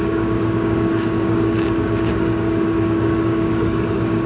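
Steady electrical hum of a Megger FREJA 300 relay test set running, one strong steady tone with fainter higher tones over a low whir, with a few faint clicks.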